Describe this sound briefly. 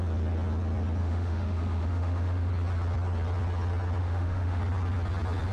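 Loud, steady low drone of a vehicle engine and road noise, heard from inside a moving vehicle's cab.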